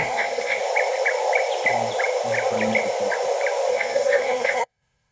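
Playback of a bird field recording's background: a steady hiss with a regular series of short, high chirps, about three to four a second, the part of the recording called a lot of noise. The playback cuts off suddenly about four and a half seconds in.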